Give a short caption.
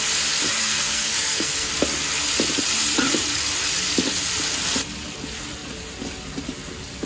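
Ground chili paste sizzling loudly as it hits hot oil in an aluminium wok.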